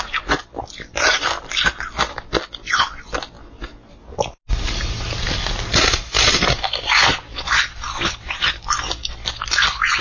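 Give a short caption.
Close-miked bites and chewing of frosty frozen ice chunks: dense, irregular crunching that keeps going.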